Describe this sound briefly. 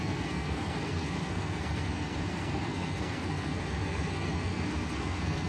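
Boeing 767 flight-deck noise: a steady, loud low rumble with a hiss of airflow over it, unbroken throughout.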